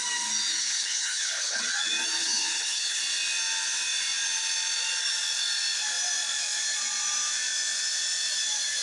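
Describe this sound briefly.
Corded handheld power tool running and cutting into a wooden panel door, with a steady high-pitched motor whine.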